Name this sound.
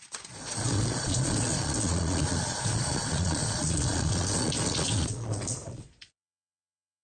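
liquid pouring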